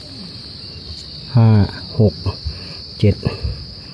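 Steady, high-pitched drone of insects. Three short, low, hum-like voice sounds from a man break in over it: a longer one about one and a half seconds in, then two brief ones.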